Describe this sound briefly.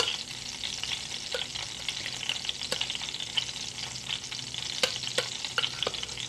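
Oil frying in a cast iron pan, a steady crackling sizzle. Over it a metal spoon stirs milkweed pods in batter in a bowl, giving a few sharp clicks against the bowl.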